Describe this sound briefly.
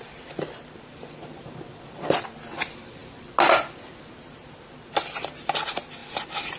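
Cardboard box and paper packaging being handled: paper rustling and crinkling, cardboard sliding and scraping, with scattered light clicks and knocks.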